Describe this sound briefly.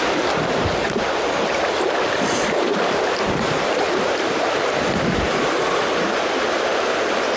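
Steady rush of river water flowing, with a few faint clicks.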